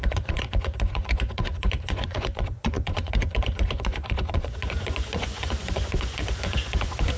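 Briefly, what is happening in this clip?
Fast, continuous typing on a computer keyboard: a dense patter of key clicks.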